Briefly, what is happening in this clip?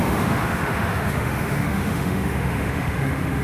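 Road traffic passing.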